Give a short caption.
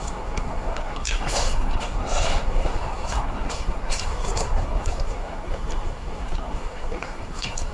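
Close-miked chewing of a mouthful of rice and pinakbet with pork: wet mouth clicks and smacks.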